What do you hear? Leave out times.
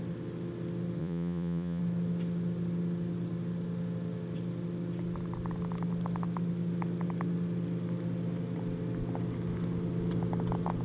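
A dog chewing and tearing at a whole raw chicken.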